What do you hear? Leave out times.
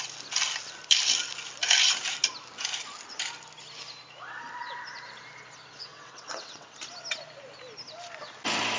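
Metal rakes scraping through crushed stone, in irregular strokes.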